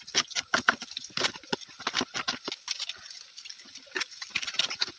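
A chef's knife chopping an onion on a wooden cutting board: a quick, uneven series of knocks as the blade strikes the board, several a second.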